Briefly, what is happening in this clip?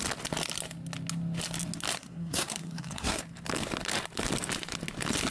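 Close-miked crinkling and crumpling of a foil pouch squeezed in the hands.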